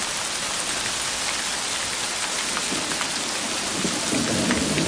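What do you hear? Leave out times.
Steady rain falling, an even hiss.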